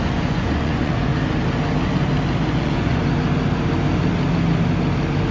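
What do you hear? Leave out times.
Heavy engines of a Liebherr mining excavator and a large mining haul truck running steadily as the excavator works, a constant low drone with no clear bucket impacts.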